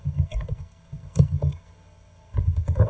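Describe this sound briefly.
Computer keyboard typing.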